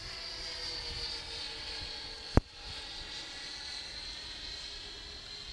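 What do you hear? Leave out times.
Electric motors and propellers of a four-motor RC Avro Lancaster model flying overhead: a steady, many-toned whine whose pitch bends slowly as the model passes.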